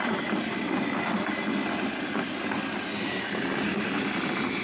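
Battery-powered toy Thomas engine's small electric motor and gearbox whirring steadily as it pulls a train of toy cars along plastic track, with a few light clicks scattered through.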